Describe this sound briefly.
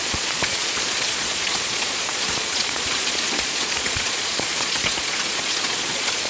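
Heavy monsoon rain falling as a steady hiss.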